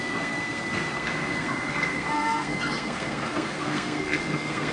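Disneyland Railroad passenger car rolling along the track: a steady running rumble with a thin, steady high whine and faint scattered clicks. A few short bird chirps come through over it.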